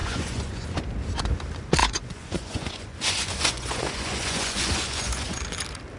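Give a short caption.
Titanium mug, lid and folding gas-stove parts being handled: metal clinks and scrapes.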